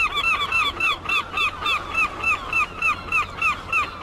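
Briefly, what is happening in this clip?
Gulls calling.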